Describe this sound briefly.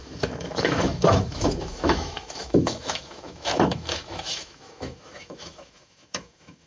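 A run of knocks, clunks and rattles from handling the cab fittings of a UAZ 452 van as the seat and engine cover over the engine are lifted.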